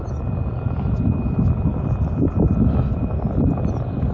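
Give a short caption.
Freight train rolling past: a steady low rumble with a few irregular clunks from the cars' wheels.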